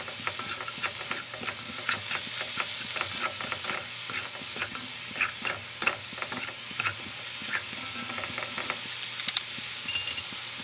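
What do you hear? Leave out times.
Shredded cabbage sizzling in a hot wok while it is tossed with a wooden spatula and chopsticks.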